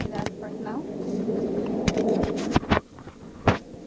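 Handling noise from a handheld camera being moved: a string of sharp clicks and knocks, over indistinct low voices.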